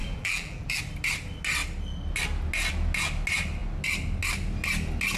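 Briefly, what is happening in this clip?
Metal spoon stirring in a large metal wok, knocking and scraping against its side.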